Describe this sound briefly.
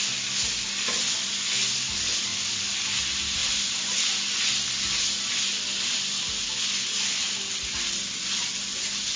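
Seasoned chicken pieces frying in hot coconut oil, a steady loud sizzle that starts suddenly as the first pieces hit the pan. A few brief knocks are heard as more pieces are laid in.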